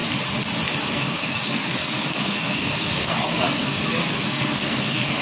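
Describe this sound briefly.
Chopped onion and garlic frying in hot oil in a pan, a steady sizzle.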